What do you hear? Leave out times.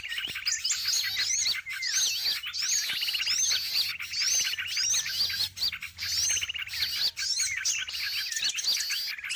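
Bird-trapping lure recording of a noisy flock of small birds, sooty-headed bulbuls (kutilang) among them. The birds chirp and call over one another without pause in a dense, busy chatter, the kind of call played to draw wild small birds in.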